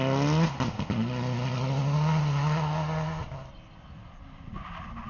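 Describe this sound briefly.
Rally cars passing at speed one after another, each engine revving hard and stepping up and down in pitch through gear changes. The passes are separate, some ending abruptly.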